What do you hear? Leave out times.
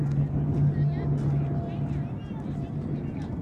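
A Boeing B-29 Superfortress's four Wright R-3350 radial engines droning as the bomber flies low past.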